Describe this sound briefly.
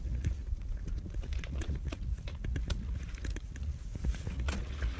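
Mountain bike rolling fast down a loose gravel trail: a steady low rumble of tyres and wind on the bike-mounted camera's microphone, with frequent sharp ticks and rattles of stones and the bike itself.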